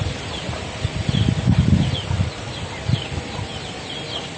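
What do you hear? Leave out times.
Rural hillside ambience: chickens clucking and small birds chirping over a steady high hiss.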